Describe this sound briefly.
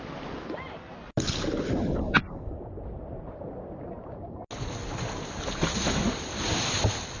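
Water splashing and sloshing as an Asian elephant thrashes in a pool, shoving and lifting a large floating plastic toy.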